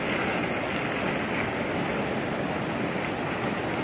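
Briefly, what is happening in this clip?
Steady rushing of a swollen river running fast over rapids.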